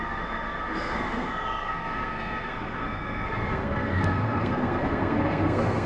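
Glasgow Subway train pulling away from the platform: a steady machine hum and rumble, with a high whine falling in pitch near the start, and the low rumble growing louder from about four seconds in as the train gathers speed.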